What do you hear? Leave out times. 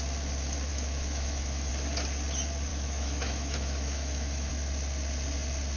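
Mini excavator's diesel engine running steadily as the bucket digs at a tree's roots, with a few short knocks through it.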